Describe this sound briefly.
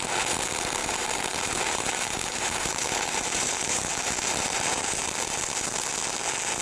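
Gas-shielded cored-wire arc welding: the wire-feed arc runs without a break, with a dense, even crackle of spatter, while the root pass is laid into an open-gap joint over ceramic backing tape.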